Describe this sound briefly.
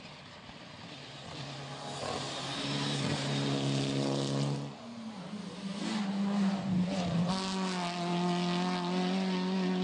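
Rally cars passing one after another at full throttle, engines revving up and down through gear changes.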